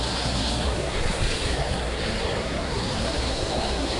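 Wind buffeting the microphone outdoors, a steady low rumble that swells for a moment a little over a second in.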